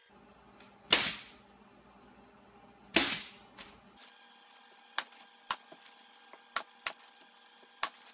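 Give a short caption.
Pneumatic staple gun firing staples through the vinyl rear window into the tack strip.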